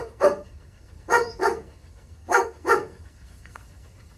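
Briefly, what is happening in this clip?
German Shepherd barking in short, sharp barks, mostly in pairs.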